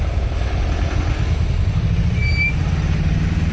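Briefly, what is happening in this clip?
Slow-moving road traffic of trucks and cars: a steady low engine rumble, with a few short horn toots.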